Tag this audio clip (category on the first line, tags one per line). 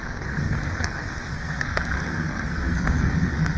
Soundscapes > Nature
sound-installation
field-recording
data-to-sound
natural-soundscape
soundscape
alice-holt-forest
nature
phenological-recording
raspberry-pi
weather-data
Dendrophone
artistic-intervention
modified-soundscape